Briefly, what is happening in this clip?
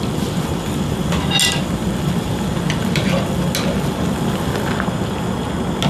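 Water boiling in a pot while angelica-tree shoots are blanched in it: a steady bubbling hiss. Wooden chopsticks turning the shoots give a few light clicks against the pot.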